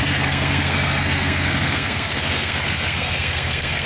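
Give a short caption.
Band sawmill cutting a bayur log.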